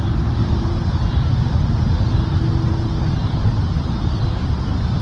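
Steady low rumble of distant traffic, with faint wind noise.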